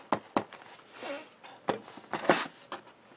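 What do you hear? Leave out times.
Paper-crafting handling noise.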